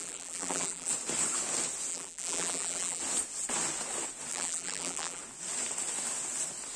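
Rustling of a goose-down sleeping bag's treated nylon shell as hands fold, squeeze and roll it. The rustle comes and goes unevenly with the handling.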